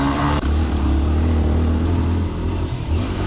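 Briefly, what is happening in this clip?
Dirt bike engine revving up and down as it is ridden. Its pitch climbs and falls repeatedly, and the sound breaks off and resumes abruptly a few times.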